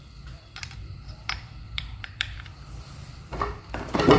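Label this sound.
hand tools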